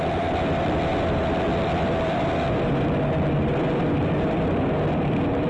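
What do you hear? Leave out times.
Bimota YB4ei's inline-four engine idling steadily, heard close up and loud.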